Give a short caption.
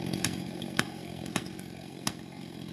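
Gasoline chainsaw cutting into a pine trunk.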